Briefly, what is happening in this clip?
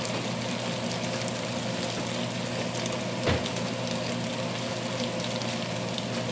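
Hot dogs in barbecue sauce sizzling in a large skillet on the stovetop: a steady frying hiss.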